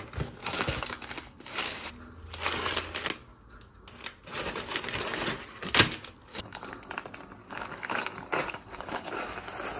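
Plastic snack and cereal packets crinkling and rustling as they are handled in a cardboard box, with scattered light clicks and one sharp knock about five and a half seconds in.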